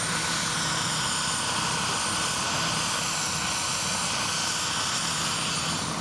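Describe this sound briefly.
Turbine-powered radio-controlled scale UH-1C Huey helicopter hovering and flying low: a steady loud roar of turbine and rotor with a thin high whine on top, its tone shifting slightly as the model moves about.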